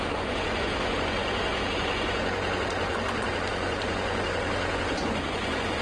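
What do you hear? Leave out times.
Zoomlion rice combine harvester's engine running steadily.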